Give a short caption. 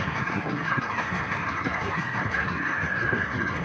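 Outrigger fishing boat's engine running steadily at low revs.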